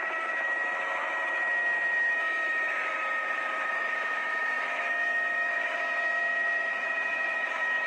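Helicopter engine and rotor noise heard from inside the cabin in flight: a steady high whine made of several held tones over a constant rushing noise.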